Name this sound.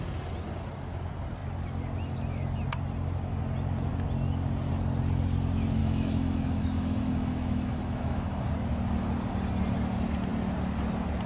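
ducted fan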